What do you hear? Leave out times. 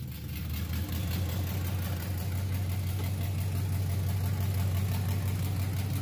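A 1974 Chevrolet Caprice's freshly installed carbureted V8 starts right away and settles into a steady idle.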